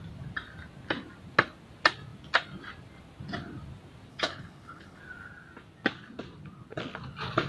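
Dry sticks and twigs snapping and crackling, a sharp crack every half second to second or so, at an irregular pace.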